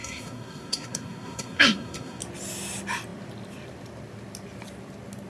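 Close-up mouth sounds of eating juicy young pineapple: small wet clicks of chewing, a short falling "mm" about two seconds in, and a hissing intake of breath soon after.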